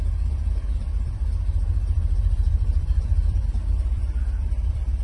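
1967 Pontiac Bonneville's V8 engine idling steadily after warm-up, the choke off and the idle kicked down to its normal low speed, heard as a low rumble from inside the cabin.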